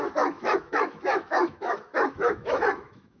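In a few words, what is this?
dog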